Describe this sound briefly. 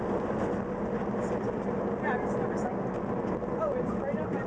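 Running noise heard from inside a moving VIA Rail passenger train.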